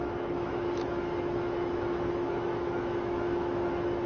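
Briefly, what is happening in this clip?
A stationary electric train humming steadily at the platform: one unchanging tone with overtones over a constant whir of its onboard equipment.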